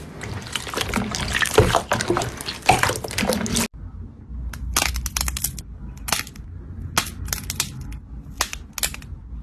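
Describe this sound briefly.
Hand-squeezed slime.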